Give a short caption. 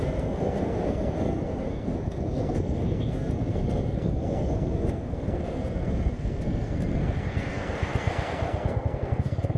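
Royal Enfield Continental GT's single-cylinder engine under heavy wind rush on a helmet-mounted camera at highway speed.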